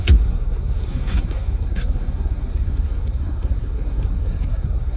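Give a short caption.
Steady low rumble of a vehicle heard from inside its cabin.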